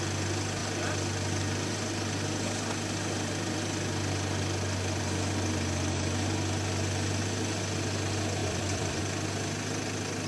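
Small farm tractor's engine running steadily in place, a constant low hum that does not rise or fall.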